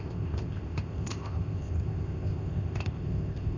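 Steady low room hum with a few scattered light clicks, the two sharpest about a second and a half and two and a half seconds in.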